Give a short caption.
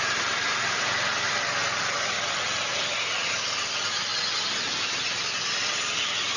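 Small diesel engine of a portable chain sawmill running steadily with no log in the cut, along with a dense mechanical clatter from the machine.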